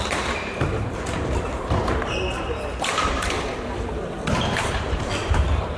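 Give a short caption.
Badminton rackets striking the shuttlecock in a rally, a run of sharp cracks, over a babble of voices, all echoing in a large sports hall.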